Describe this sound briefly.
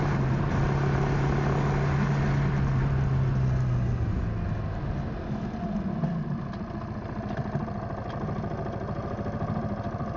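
Suzuki GrassTracker BigBoy's single-cylinder engine running under way, heard from on board.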